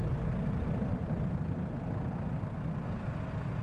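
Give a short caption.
Distant rumble of a Boeing 737-800 jet's CFM56-7B turbofan engines in flight, steady and low with a faint held tone.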